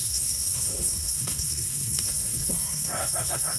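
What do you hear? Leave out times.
Chickens clucking in the background.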